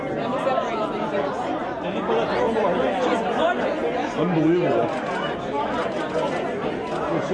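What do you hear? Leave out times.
Many people talking at once: steady overlapping chatter of a crowd, with no one voice standing out.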